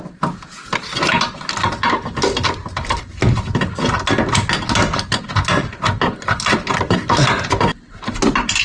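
Hand ratchet clicking in quick runs as a bolt is tightened, with short pauses between strokes.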